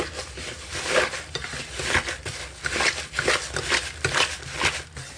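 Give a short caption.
Hands squeezing, stretching and kneading slime: dense, fast crackling and popping of trapped air.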